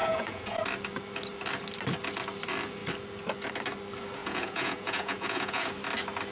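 Small irregular clicks and taps of hands handling wires and metal parts of a 16 mm sound film projector, over a faint steady hum.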